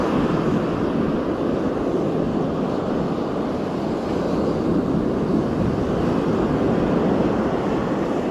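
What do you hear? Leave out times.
Ocean surf breaking and washing up the beach close by, with wind buffeting the microphone.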